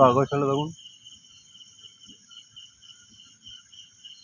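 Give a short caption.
A night insect chorus of crickets trilling steadily: a pulsing trill over a higher continuous one, with faint low rustles underneath.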